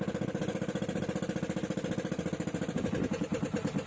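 Pump boat's engine running with a fast, even chugging beat, slowing slightly about three seconds in.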